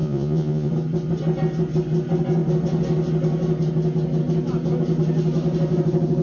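Lion dance drum played in a fast, continuous roll, giving a steady, rapidly fluttering hum at one pitch.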